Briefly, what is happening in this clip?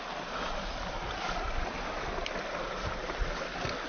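River water running over rocks, a steady rushing, with a few soft thumps and two sharp ticks.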